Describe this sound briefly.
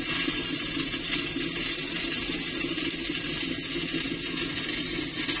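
Eggplant halves sizzling in hot oil in a frying pan: a steady hiss with fine crackles, over a steady low hum.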